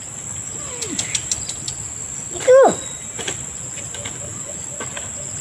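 An animal's call: one loud, short cry that falls steeply in pitch, about three seconds in, with a fainter falling cry about a second in.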